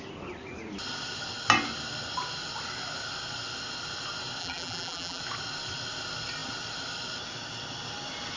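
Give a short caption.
Cooking oil pouring into a frying pan, a steady hissing pour.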